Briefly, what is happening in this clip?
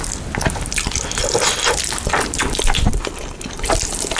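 Close-miked wet eating sounds: a person slurping and chewing saucy spicy stir-fried instant noodles and fried egg.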